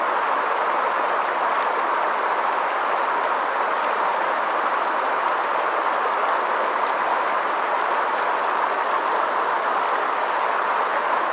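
Small mountain stream tumbling over rocks in little cascades: a steady rushing of water with no change.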